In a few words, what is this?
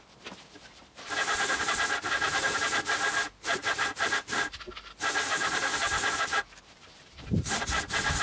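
paint sprayer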